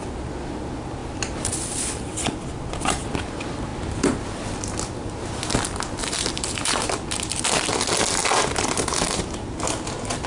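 Trading cards being handled by hand, with a few light clicks as cards are set down, then a run of crinkly rustling from about five and a half to nine and a half seconds in.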